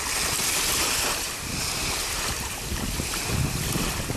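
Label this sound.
wind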